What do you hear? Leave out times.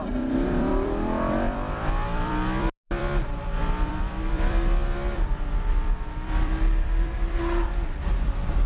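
Lamborghini Huracán LP610-4's 5.2-litre V10 heard from inside the cabin as the car accelerates on track.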